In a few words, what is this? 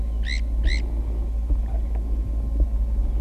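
bird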